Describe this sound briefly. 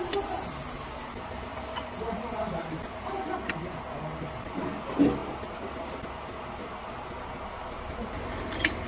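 Metal engine parts clicking and knocking as crankshaft main bearing caps and their bolts are set into an aluminium engine block.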